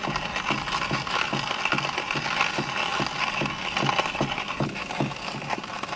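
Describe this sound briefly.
Hand-crank coffee grinder being turned, crunching beans in a steady rhythm of grinding strokes, with two short pauses in the cranking.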